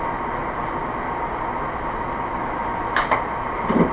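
Handling of a small cardboard battery box over a steady background hiss: a short click a little after three seconds, then a dull thump near the end as a hand comes down on the wooden tabletop.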